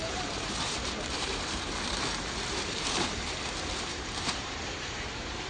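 Steady background noise of a busy exhibition ground with faint voices, and two brief crinkles of the plastic wrapping on bags being handled, about three and four and a half seconds in.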